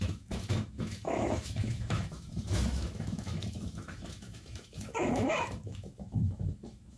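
Chihuahua puppies making small cries, two short outbursts about a second and a half and five seconds in, the second the louder, among light clicks and rustling.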